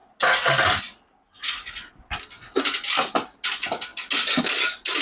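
Brass chains and fittings of a chain-hung brass pot stand clinking and jangling as they are handled and set in place, in a series of short, irregular rattles.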